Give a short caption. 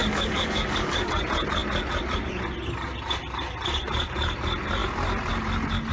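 Engine of an earthmoving machine working on land leveling, its pitch repeatedly rising and falling as the load changes. A high repeated beeping and a fast clattering run through it.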